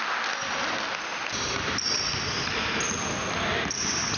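Basketball game in play: sneakers squeaking in short high chirps on the court floor, with the ball bouncing.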